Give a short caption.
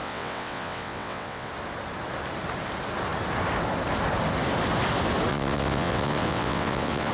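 Ocean surf.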